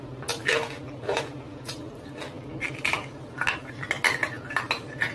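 Close-miked crunching and chewing of a hard, brittle roasted lump held right at a lavalier microphone. The crunches are sharp and irregular, about one or two a second, with a faint low steady hum beneath.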